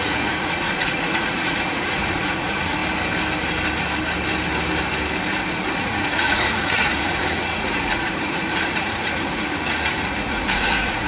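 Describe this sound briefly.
Fluid-bed coffee roaster's hot-air fan blowing steadily as popcorn kernels swirl in its chamber.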